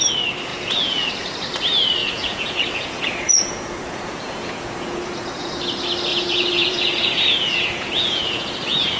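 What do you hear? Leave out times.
A bird calling over a steady hiss.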